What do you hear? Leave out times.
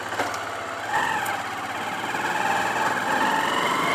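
Motorcycle engine idling steadily.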